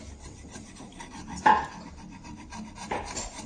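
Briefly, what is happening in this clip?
A steel chisel scraping and paring paint off a painted wooden table edge. It makes a few sharp scraping strokes.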